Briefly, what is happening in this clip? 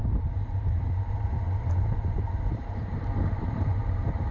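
Wind buffeting the microphone of a bike-mounted camera on a fast road-bike descent, over a steady rumble of tyres on asphalt.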